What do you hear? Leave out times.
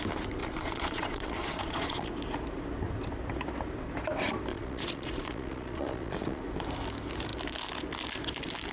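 Plastic wrapping on a box of trading cards being torn open and crinkled.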